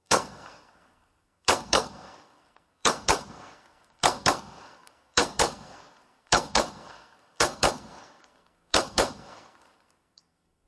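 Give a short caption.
Glock 20 pistol in 10mm Auto firing about fifteen shots: one.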